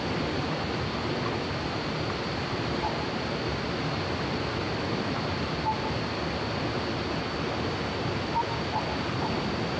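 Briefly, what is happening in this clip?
Fast-flowing river water rushing over rocks, a steady, even wash of noise.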